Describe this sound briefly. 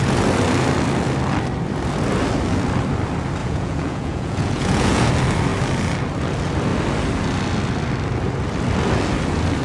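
Massed motorcycle engines of a large biker horde running together in a dense rumble.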